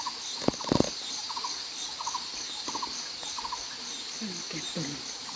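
Forest ambience: a steady, pulsing high-pitched insect chorus, with a short three-note call repeating about every two-thirds of a second. Two sharp knocks come about half a second in, and a few brief falling calls near the end.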